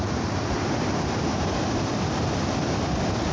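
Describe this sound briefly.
Ocean surf breaking and washing up a sandy beach: a steady, continuous rushing of waves.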